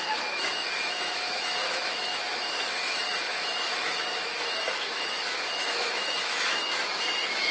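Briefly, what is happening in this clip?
Container wagons of an intermodal freight train rolling past: a steady clatter and rumble of wheels on rail.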